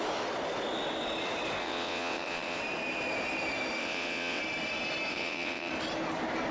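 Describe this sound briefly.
New York City subway train (C line) in a station: a steady loud rumble and rattle.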